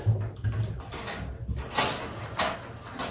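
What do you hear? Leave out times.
Wire dog crate rattling and clanking as a puppy moves about inside it: a string of short, separate clatters.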